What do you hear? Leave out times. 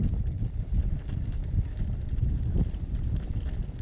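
Wind buffeting the microphone of a riding e-bike on a dirt trail: a steady low rumble with scattered sharp ticks and rattles from the bike and its tyres over rough ground.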